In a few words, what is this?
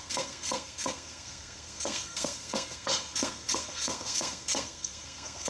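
knocking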